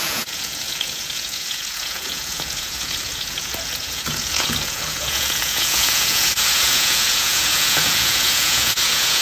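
Marinated chicken slices sizzling in hot oil in a metal pan, with a metal spatula stirring and scraping the pieces. The sizzle is a steady high hiss that grows louder about halfway through, with a few sharp scrapes.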